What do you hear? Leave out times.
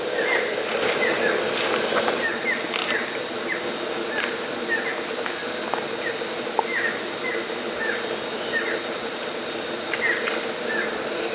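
Amazonian rainforest insect chorus: a steady high buzz.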